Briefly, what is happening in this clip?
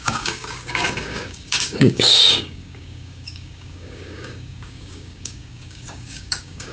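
Clicks, taps and scrapes of a router circuit board being handled and turned over on a bench mat.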